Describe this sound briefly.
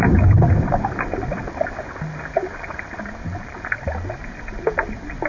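Australian shepherd blowing bubbles into shallow water with its nose.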